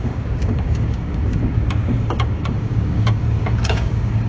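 Irregular light clicks and taps of a screwdriver and metal fittings being worked on the sheet-metal back of an LED TV panel, one sharper click nearly four seconds in, over a steady low rumble.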